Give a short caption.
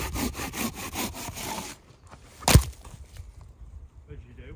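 Long-bladed hand pruning saw cutting through a log in rapid, even back-and-forth strokes.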